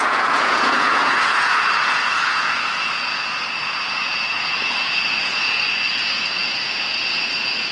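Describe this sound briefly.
Distant jet engines of a B-1B Lancer bomber running, a steady high-pitched whine over a rushing noise.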